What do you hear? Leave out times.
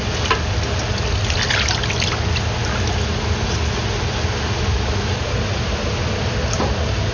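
Tap water running into a basin of rinse water.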